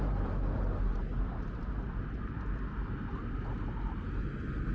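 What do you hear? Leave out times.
City street ambience: a steady low rumble of traffic with a general hum, and a few faint light ticks.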